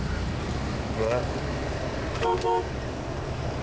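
A car engine idles with a steady low rumble. About two and a half seconds in, a car horn gives two short toots.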